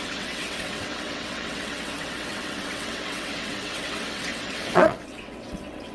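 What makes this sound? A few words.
running water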